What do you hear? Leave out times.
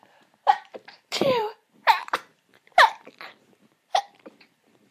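A person's hay-fever sneezing fit: a quick run of sneezes, several of them half-stifled, with sharp catching breaths between them and voiced endings that drop in pitch.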